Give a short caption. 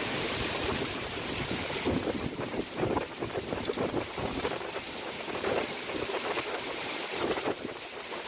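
Heavy tropical downpour hissing onto pavement, road and parked cars, with strong gusts of wind buffeting the microphone now and then.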